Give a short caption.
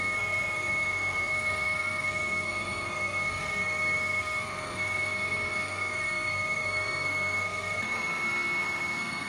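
Cabin noise inside an MH-139 Grey Wolf helicopter in flight: its twin turboshaft engines and rotor drive give a loud, steady whine of several high tones over a rushing drone.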